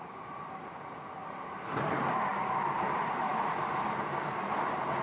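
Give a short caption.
Running noise of a commuter train heard from inside the carriage: a steady rumble of wheels on the rails.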